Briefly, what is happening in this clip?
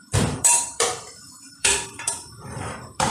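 Kitchen cookware clattering.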